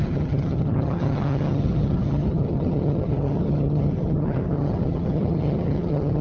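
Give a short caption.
Wind buffeting the action camera's microphone during fast snowkiting on skis: a loud, steady low rumble, with the hiss of skis sliding over snow rising and falling on top.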